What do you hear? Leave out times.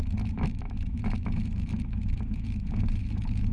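Side-by-side UTV engine running steadily while driving a rough, rocky trail. Many sharp clicks and knocks sound over the top.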